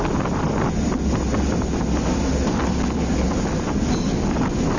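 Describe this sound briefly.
Class M2c diesel-electric locomotive running under way, heard from its open side doorway: a steady low rumble of engine and running gear with heavy wind buffeting on the microphone.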